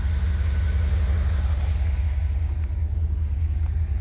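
Ford Bronco II's V6 engine running at low revs as the truck creeps over a rock obstacle: a steady, deep rumble.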